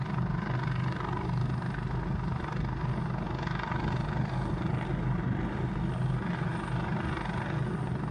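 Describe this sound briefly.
Large rescue helicopter hovering overhead: a steady, loud rotor and engine sound with a strong low hum.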